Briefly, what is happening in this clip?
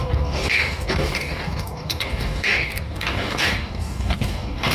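Scattered metal clinks, knocks and scrapes from hands and tools working around a new serpentine drive belt and its tensioner pulley. A faint steady tone runs underneath.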